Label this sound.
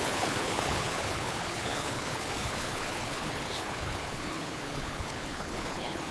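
wind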